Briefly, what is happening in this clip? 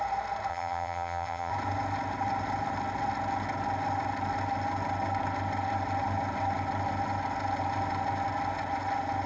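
Milling machine running steadily in its low speed range through direct gears.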